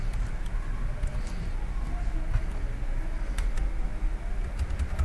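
Computer keyboard keystrokes: one sharp key press at the start, then scattered faint key taps, a few seconds apart.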